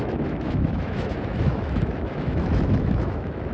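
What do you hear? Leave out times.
Strong mountain wind buffeting the microphone.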